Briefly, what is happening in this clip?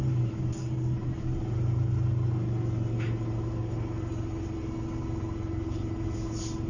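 Heuliez GX 337 natural-gas city bus running, heard from inside the passenger cabin.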